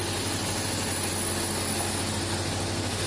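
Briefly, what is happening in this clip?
Large hydraulic mining excavator's diesel engine running steadily, a deep continuous drone with a thin high whine wavering above it.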